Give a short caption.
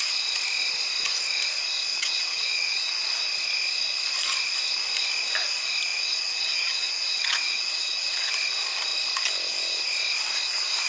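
Crickets or other night insects chirping in a steady, high-pitched, pulsing chorus. A wood campfire adds a few sharp pops and crackles.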